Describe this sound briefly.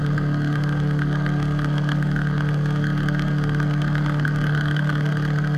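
Kawasaki ER-6F motorcycle's parallel-twin engine running at steady, unchanging revs, a constant loud drone.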